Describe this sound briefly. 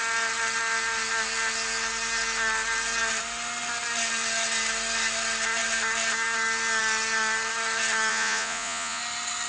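A 30,000 RPM electric manicure drill with a diamond bit whines steadily as it grinds saw marks and burrs off the edges of a cut silverware fork. Its pitch shifts slightly several times.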